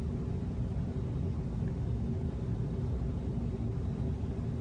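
Steady low background rumble with a faint steady hum: room tone, with no distinct sound from the icing being piped.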